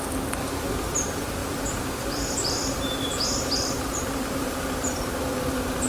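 Long-tailed tits giving high, thin contact calls: short notes scattered throughout, with a quick cluster of them from about one and a half to three and a half seconds in.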